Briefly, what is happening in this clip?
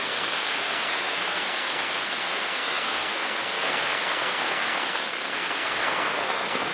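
Staged-combustion liquid-propellant rocket engine of about 9 tonnes thrust firing on a test stand.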